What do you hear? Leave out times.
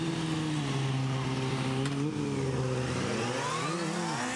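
Sport motorcycle engine revving as it is ridden off, its pitch rising and falling as the throttle is worked.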